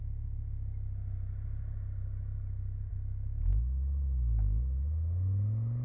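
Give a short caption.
Audi 200 20v's turbocharged five-cylinder engine and exhaust droning steadily at cruise.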